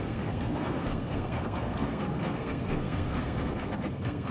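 Dirt bike engine running steadily under way on a gravel road, mixed with wind rushing over the helmet-mounted microphone.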